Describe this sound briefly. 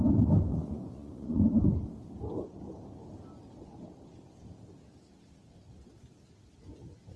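Thunder.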